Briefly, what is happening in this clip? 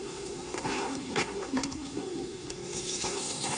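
Paneer pieces sizzling in hot oil in a nonstick frying pan while a spatula scrapes and knocks against the pan, lifting them out.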